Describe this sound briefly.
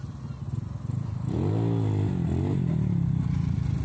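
Small motor scooter engines passing close by and revving, their pitch rising and falling several times.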